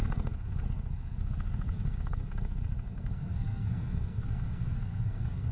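Steady low road-and-wind rumble of a car driving on an open highway, heard from inside the cabin.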